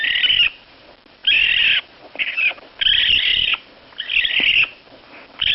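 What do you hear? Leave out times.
Raccoon screams.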